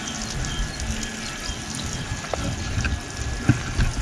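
Water pouring out of a Mercedes Sprinter van's sill drain hole that has just been poked clear: the sill has filled with trapped water behind the blocked drain.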